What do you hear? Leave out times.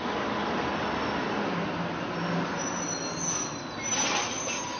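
CCC LET2 garbage truck with a Heil Rapid Rail automated side-loading arm working: engine running, with clattering and knocks as the arm grabs and dumps carts.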